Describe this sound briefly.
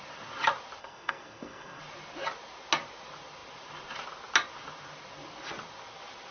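Steel burnisher stroked along the edge of a spring-steel scraper cut from a kataba saw blade and held in a vise, turning a hook.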